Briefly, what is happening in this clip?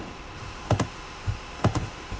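Scattered short clicks of a computer keyboard and mouse, some single and some in quick pairs, over a faint steady background hum.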